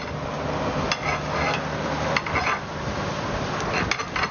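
A long metal poker clinking and scraping against the steel skewer rods and hooks at a tandoor's mouth: several separate knocks and a short rattle, over a steady sizzling hiss.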